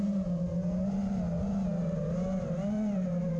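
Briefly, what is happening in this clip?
Motors of a small FPV quadcopter running in flight, their whine rising and falling constantly with the throttle.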